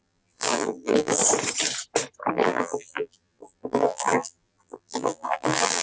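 Irregular rustling and knocking handling noises over a video call, coming in short bursts with silent gaps between them, from a pupil's open microphone.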